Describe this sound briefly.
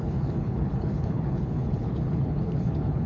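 Steady cabin noise of an Airbus A330-200 in flight: a constant low drone of engines and airflow.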